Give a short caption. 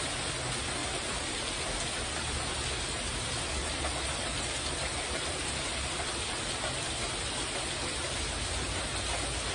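Heavy rain falling steadily on a porch roof and the yard around it: a constant, even hiss with no breaks.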